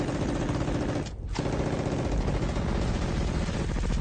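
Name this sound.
machine gun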